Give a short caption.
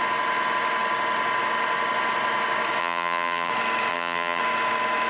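2002 Southwestern Industries K3 knee mill under power.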